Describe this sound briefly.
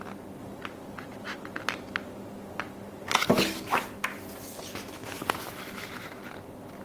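Sheets of paper being folded in half and creased flat against a wooden tabletop: irregular rustling and crinkling of the paper, with a few sharper crackles as folds are pressed down.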